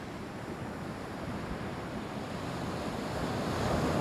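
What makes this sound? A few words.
ocean surf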